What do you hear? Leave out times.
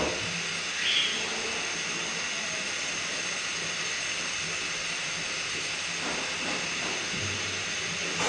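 Two lidded pots, one of chickpeas and one of a potato, boiling on a lit gas stove: a steady hiss of burner flame and steam.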